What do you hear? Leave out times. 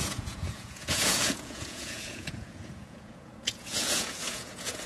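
A person chewing a mouthful of a chicken Big Mac, in irregular bursts of soft chewing and mouth noise.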